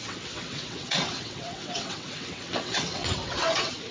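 A metal spoon clinking against steel spice tins and the pan as chili powder is tipped onto frying onions: one sharp clink about a second in and a few lighter taps near the end, over a faint steady sizzle of the oil.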